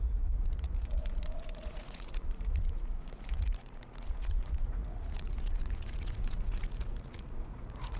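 Thin plastic food bag crinkling and crackling in the hand, with wind buffeting the microphone as a low rumble.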